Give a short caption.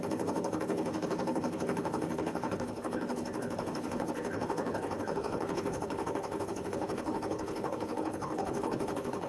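Small benchtop metal lathe running, its cutting tool turning a spinning metal workpiece held in the chuck.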